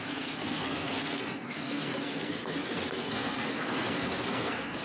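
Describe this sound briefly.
Pan of mackerel masala hissing and sizzling steadily on a gas flame after water is poured in to keep the spices from burning.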